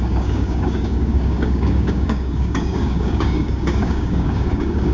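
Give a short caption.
Escanaba & Lake Superior Railroad freight train passing at close range.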